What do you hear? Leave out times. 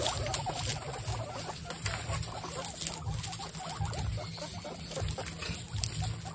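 A group of excited guinea pigs making small chattering noises while moving about on straw bedding.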